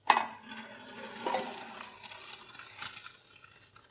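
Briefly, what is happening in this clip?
Boiled rice and its cooking water poured from a pot into a perforated metal colander.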